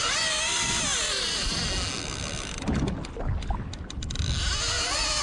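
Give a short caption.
Conventional fishing reel's drag screaming as a hooked fish takes line in two long runs: a loud whine that wavers down and up in pitch with the speed of the spool. Before the first run, a short stretch of rapid, even clicking.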